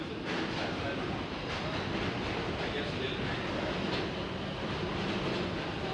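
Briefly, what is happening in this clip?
R110A subway car's running noise heard from inside the car as it pulls out and runs between stations.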